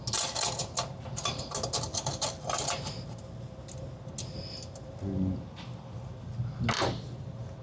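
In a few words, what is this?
hand tools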